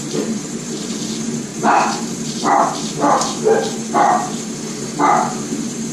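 A dog barking repeatedly, about seven short barks roughly a second apart, starting about two seconds in.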